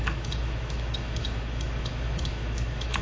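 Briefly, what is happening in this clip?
Scattered clicks of a computer mouse and keyboard, sparse and irregular, with three louder clicks.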